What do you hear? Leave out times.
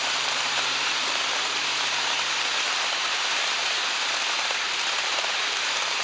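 Model trains rolling past on sectional track: a steady, hiss-like rush of many small metal wheels on the rails.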